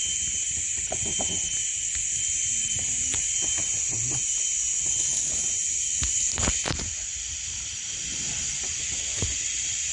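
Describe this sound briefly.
Rainforest insects droning in a steady high-pitched chorus.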